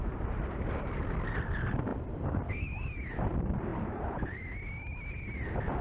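Wind rushing and buffeting over the camera microphone in flight under a paraglider. Twice a high whistling tone rises and then falls, the second one longer.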